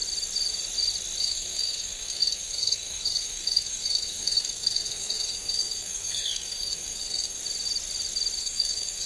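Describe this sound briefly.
Chorus of crickets and other insects.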